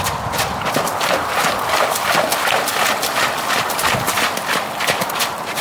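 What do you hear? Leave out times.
Hoofbeats of a ridden horse trotting on wet, muddy arena footing: a steady, regular run of dull clip-clops.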